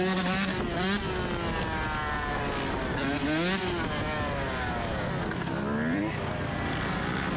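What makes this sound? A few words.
dirt bike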